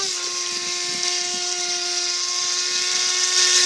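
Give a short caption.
Electric motor of an FT007 RC speedboat whining at a steady high pitch as the boat runs across the water.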